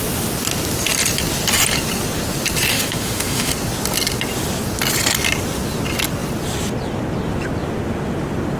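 Metal tongs clinking and scraping as lumps of hot charcoal are set on the rock under a cast-iron Dutch oven: a run of irregular clicks and scrapes that stops about two-thirds of the way through, over a steady background hiss.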